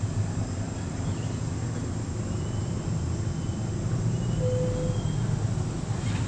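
Outdoor background sound: a steady low rumble with a thin, steady high-pitched whine over it, and a few faint, short high chirps about halfway through.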